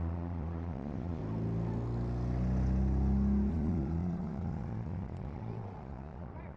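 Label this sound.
vehicle engine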